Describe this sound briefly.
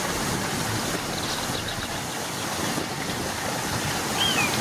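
Steady rush of stream water pouring into a rocky pool.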